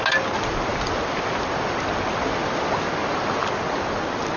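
A single sharp clink of a metal spoon against a metal cook pot, just after the start, over a steady rushing background noise. A few faint ticks of handling follow.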